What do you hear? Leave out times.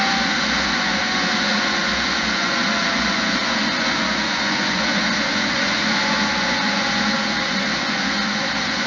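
Fire engine running at road speed, a steady rumble of engine and tyre noise heard from inside the cab.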